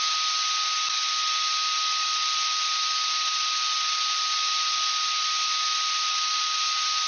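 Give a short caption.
Electric balloon pump blowing air through its nozzle into latex balloons: a loud, steady rush of air with a steady motor whine.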